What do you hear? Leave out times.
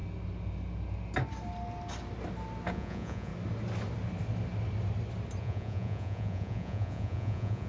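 Cabin sound of an MTR M-Train electric multiple unit under way: a steady low rumble of wheels on rail and running gear.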